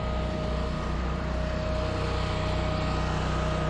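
Timberwolf Alpha 6 hydraulic log splitter running steadily, its small gasoline engine humming at an even speed with a steady whine over it.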